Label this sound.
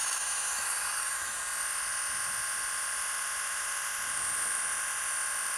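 camera shutter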